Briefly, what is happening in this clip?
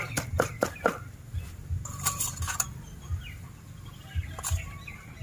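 Meat cleaver chopping cooked pork on a round wooden chopping board.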